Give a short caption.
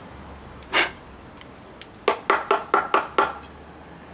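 Quick, fine rubbing strokes on a bamboo rod section being worked by hand.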